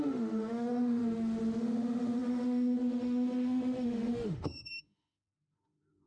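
FPV drone's brushless motors whining at a steady pitch, swelling and dipping briefly with throttle at the start, then spinning down sharply a little over four seconds in. A brief high beep follows, then silence.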